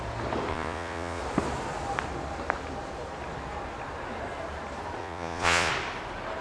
fiesta de san juan, barceloneta
fiesta de san juan
24 June 2010, 02:39